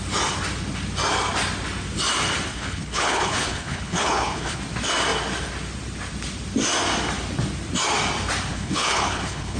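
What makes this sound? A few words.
breathing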